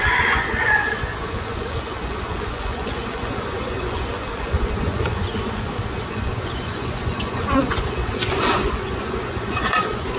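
Honey bees buzzing steadily around an opened hive. A single sharp knock comes about nine and a half seconds in.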